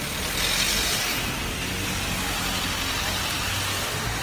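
Road traffic with a motor vehicle's engine running: a steady low rumble.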